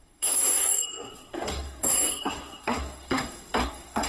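A doorbell rings twice, the second ring about a second and a half after the first. A few short knocks and thuds follow.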